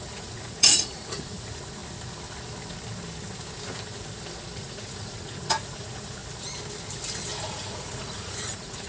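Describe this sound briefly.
Pork chops and potato chunks sizzling steadily in a steel wok, with metal tongs clicking and scraping against the pan now and then.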